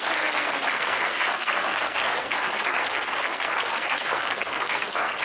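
A roomful of guests applauding: steady, dense clapping.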